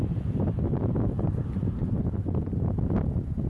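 Wind buffeting the microphone: a loud, unsteady low rumble that swells and dips in gusts.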